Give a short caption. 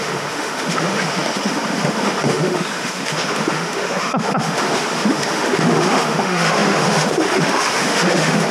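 Sea water splashing and lapping around a sea kayak as it is paddled, with paddle blades dipping.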